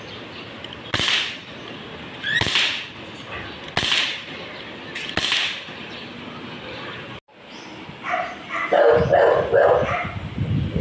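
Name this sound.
airsoft pistol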